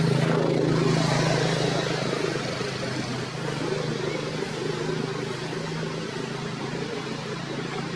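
Motor vehicle engine humming, swelling to its loudest about half a second in as it passes, then easing to a steady lower drone.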